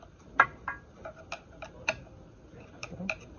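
Irregular light metallic clicks and taps of snap-ring pliers and a screwdriver working a hardened steel C-clip on an axle shaft, as the clip is spread and walked out of its groove. One sharper click comes about half a second in.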